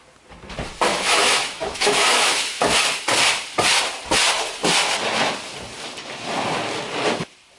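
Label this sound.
scraping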